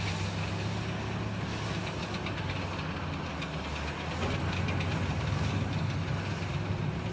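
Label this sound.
wheel loader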